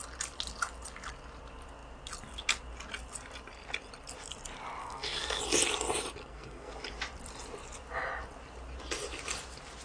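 Close-miked eating: short clicks of a wooden spoon against the stew pot and rice bowl, then a louder slurp of tuna kimchi stew with rice about five and a half seconds in, followed by chewing.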